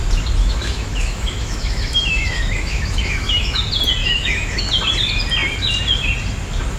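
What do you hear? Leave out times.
Bird-like chirping.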